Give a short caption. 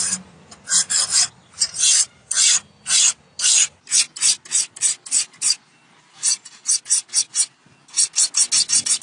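Hand-held sharpening stone rubbed along a pattern-welded steel sword blade, each back-and-forth pass a short rasping hiss.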